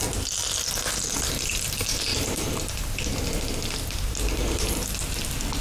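Hot melted coconut oil poured from a small saucepan onto moist fish fillets, sizzling with many small crackles that start about half a second in.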